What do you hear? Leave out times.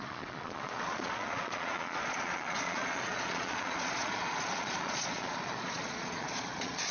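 Road-traffic noise: a vehicle's hum swelling a little and easing off, with a few light footsteps on leaf-covered railway ties.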